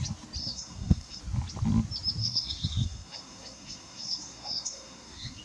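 Marsh warbler singing: a fast, varied run of short chirps, trills and whistles, high in pitch, with brief pauses. Underneath, an irregular low rumble comes and goes.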